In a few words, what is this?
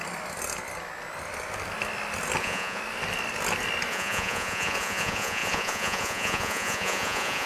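hand mixer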